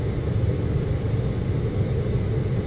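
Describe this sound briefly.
GoldStar window air conditioner running with a steady low hum.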